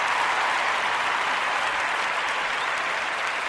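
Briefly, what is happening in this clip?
Applause, a steady dense clatter that slowly fades out.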